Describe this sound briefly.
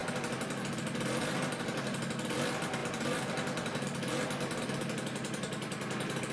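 Minarelli two-stroke scooter engine running steadily, freshly rebuilt after a piston seizure and burning off its assembly oil. The exhaust leaks at the header's weld seam.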